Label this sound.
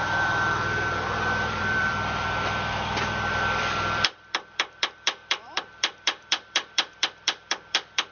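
chipping hammer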